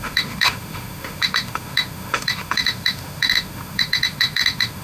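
GQ GMC-320 Plus Geiger counter clicking at an irregular rate of about four short, high beeps a second. Each click is a detected particle, here from a smoke detector's americium-241 source held near it.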